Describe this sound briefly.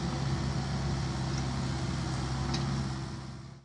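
Small Volvo excavator's diesel engine running steadily under load as it digs and loads garbage.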